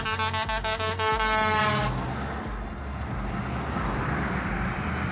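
Tractor-trailer's air horn sounds a rapidly pulsing blast for about two seconds as the truck approaches. After that comes the rushing noise of the big truck's engine and tyres going past.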